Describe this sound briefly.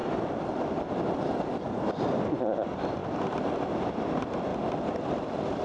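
Motorcycle riding along at a steady pace: the engine running under a steady rush of wind and road noise on the rider's microphone.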